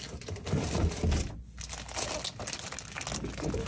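Plastic packaging crinkling and rustling as it is handled, with scattered sharp crackles and a louder cluster about a second in.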